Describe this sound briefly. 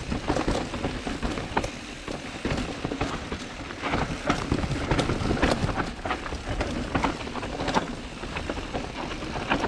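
Specialized Status mountain bike riding down a rough dirt trail: steady rumbling noise from the knobby tyres over gravel and roots, with the bike rattling and wind buffeting the camera microphone.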